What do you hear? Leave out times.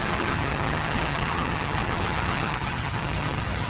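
Hino Liesse II minibus driving slowly away, its engine and tyres making a steady noise.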